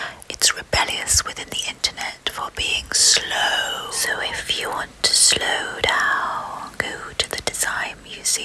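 A person whispering close to a microphone, ASMR-style, with sharp hissing sibilants and soft clicks between the words.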